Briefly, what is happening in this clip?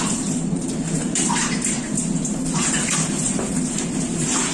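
Milk squirting from a Sindhi-Jersey cross cow's teats into a pail during hand milking.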